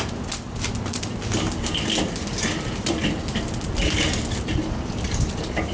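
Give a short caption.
Lit charcoal being dumped from a chimney starter into a kettle grill.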